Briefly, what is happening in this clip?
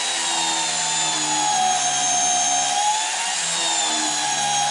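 Corded electric drill, clamped in a homemade drill press, running with a steady whine while drilling into a wooden block; its pitch sags several times as the bit is fed into the wood and bogs under load.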